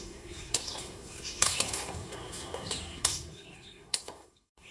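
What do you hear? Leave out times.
Perforated steel skimmer ladle clinking and scraping against the inside of a metal pressure cooker while masala is stirred.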